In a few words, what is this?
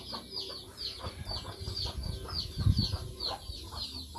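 chicken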